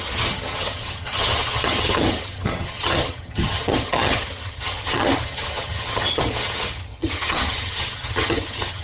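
Bubble wrap crinkling and rustling as it is handled and pulled off a boxed computer, in irregular crackles and sharper rustles.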